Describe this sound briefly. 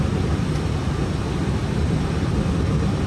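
Steady rush of airflow and engine noise heard inside an Airbus A320's cockpit on approach, unchanging and heaviest in the low range.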